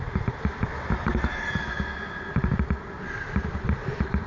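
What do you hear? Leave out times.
Irregular knocks and rattles from a mountain bike jolting over a rough road surface, over a steady faint hum.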